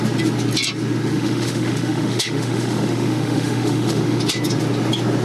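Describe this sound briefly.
A steady low mechanical hum runs throughout, with scattered light clicks and taps of hand tools on the steel linear rail and frame as its screws are turned in.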